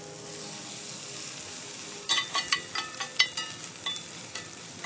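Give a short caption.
Leftover potatoes, asparagus and chicken frying with eggs in a cast iron skillet.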